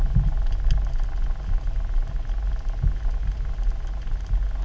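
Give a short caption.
Underwater sound of sea water moving, heard through a GoPro's waterproof housing held just below the surface.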